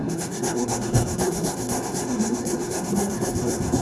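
Excalibur scroll saw cutting through a large wooden puzzle board: the reciprocating blade makes a rapid, even rasping chatter over a steady hum. This is the initial cut that splits the board into halves.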